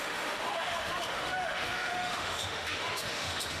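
Basketball arena ambience: a steady crowd murmur, with a basketball being dribbled on the hardwood court.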